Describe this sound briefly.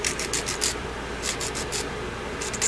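Hand nail file rasping against cured gel nail tips in three runs of quick, short strokes, filing down the knobs at the tips.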